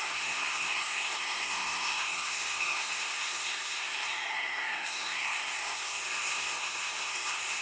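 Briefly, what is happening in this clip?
Handheld circular saw spinning up and cutting steadily along a strip of Formica-laminated particleboard in a forward pass.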